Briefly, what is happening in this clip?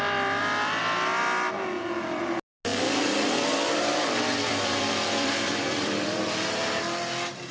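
Several dirt-track race car engines revving up and down as the cars race around the track, in three stretches broken by two sudden cuts.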